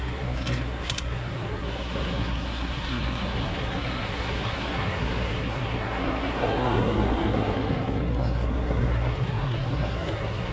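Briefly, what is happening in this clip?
Freightliner 122SD dump truck's diesel engine idling steadily.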